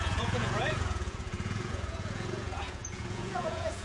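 Motorbike engine running at idle close by, a low rapid pulsing that becomes quieter after about a second.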